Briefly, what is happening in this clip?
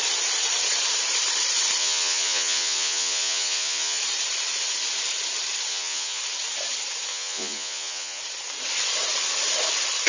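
Ground spice paste sizzling in hot oil in a stainless steel pot, the sizzle slowly dying down.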